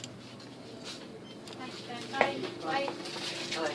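Indistinct background voices in a shop, starting about halfway through, over a low steady hum, with a few light clicks early on.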